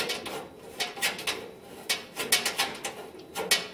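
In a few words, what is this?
cable connector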